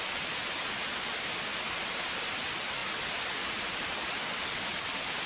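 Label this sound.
noise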